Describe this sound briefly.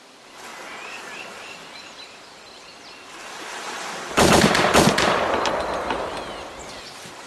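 A series of loud, sharp bangs over a steady outdoor hiss.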